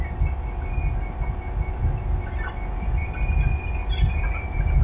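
Diesel-electric locomotive heard from inside its cab while running on the line: a steady low rumble of the engine and wheels on the track, with a faint steady high whine over it.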